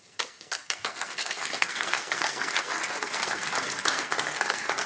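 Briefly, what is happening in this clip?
Audience applauding.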